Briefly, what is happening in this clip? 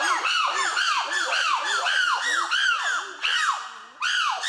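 Several chimpanzees pant-hooting together.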